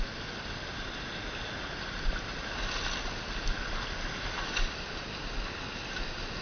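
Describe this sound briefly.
Steady rush of a shallow stream flowing over rock slabs, with a few short low thumps.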